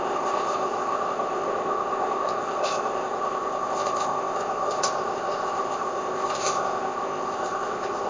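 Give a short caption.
Steady machine hum, with scattered sharp metallic clicks and taps as steel bars are handled and set in a welding jig.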